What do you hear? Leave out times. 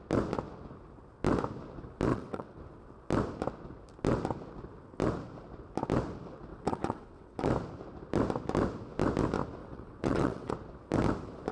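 Lesli Redhead Willow 25-shot firework battery firing its shots in quick succession, each a sharp bang with a short fading tail.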